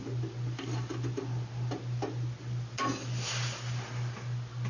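Toaster oven timer ticking steadily, about five ticks a second, over a low hum, with one sharp click about three seconds in.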